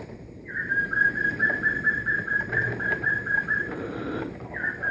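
A high whistling trill that keeps repeating: one steady note pulsed about six times a second, in runs of about three seconds, each run opening with a short higher note. Runs begin about half a second in and again about four and a half seconds in.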